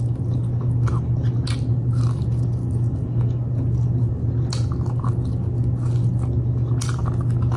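Close-up chewing and biting of a grilled pork chop held by the bone: wet mouth sounds with scattered clicks and a few sharper bites, about one and a half, four and a half and six and a half seconds in and near the end. A steady low hum runs underneath.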